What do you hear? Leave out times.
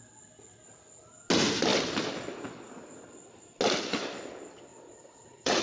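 Aerial fireworks bursting in the sky.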